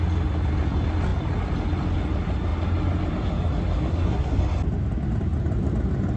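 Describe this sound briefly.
Engines of a custom Ford truck and classic cars cruising slowly past one after another, a loud, steady deep rumble.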